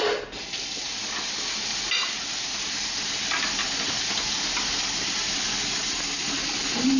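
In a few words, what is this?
griddle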